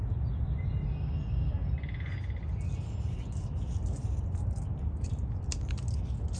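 Steady low outdoor rumble, with a short rapid trill about two seconds in. From about three seconds on come small sharp clicks and rustles of a red squirrel moving through dry leaf litter.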